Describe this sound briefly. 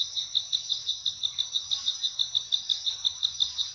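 Steady chorus of insects, a high-pitched trill pulsing rapidly and evenly.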